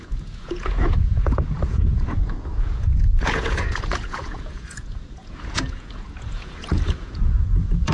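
Handling noises in a fishing kayak: knocks and scrapes against the hull over a low rumble, a short rush of noise a little before halfway, and a few sharp clicks in the second half.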